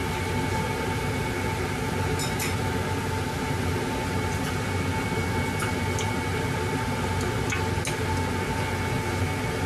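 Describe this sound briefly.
Steady mechanical hum of a running kitchen appliance, with a few faint light clicks.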